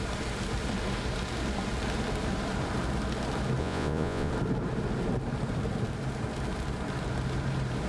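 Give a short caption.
Rain hitting the windshield and roof of a car driving on a highway, heard inside the cabin over steady road and engine noise.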